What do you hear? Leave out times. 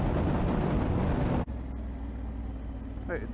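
Yamaha Ténéré 700 parallel-twin engine running under way, with heavy wind noise on the microphone and an engine note that rises slowly.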